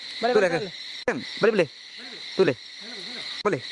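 Steady night-time insect chirring, with a string of short calls falling in pitch, about one a second, louder than the chirring.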